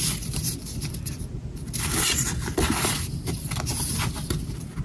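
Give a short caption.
Paper photo postcards sliding and rubbing against each other as a stack is leafed through by hand: a series of short soft swishes with a few light taps.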